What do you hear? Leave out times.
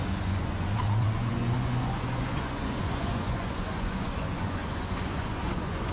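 City street traffic: a steady low rumble of vehicles.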